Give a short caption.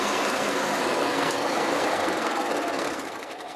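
Small engine of a ride-on crop-spraying machine running steadily and loudly close by as the machine is driven, with a dense mechanical clatter.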